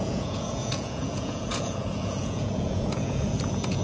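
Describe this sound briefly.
Portable gas camp stove burner running steadily under a cooking pot: a low, even rushing.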